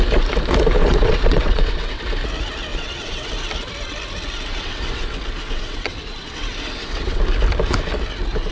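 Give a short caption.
Small electric RC crawler truck driving, heard up close from on board: a steady electric motor and gear whine with clicks and knocks from the chassis and wheels.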